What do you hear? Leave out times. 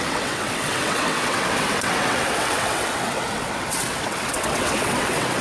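Gentle surf washing on a beach as a steady hiss.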